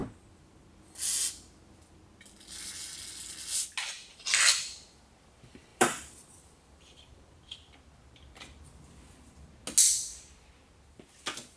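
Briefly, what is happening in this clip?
Metal window regulator and its cables being handled: scattered clicks, knocks and rustles.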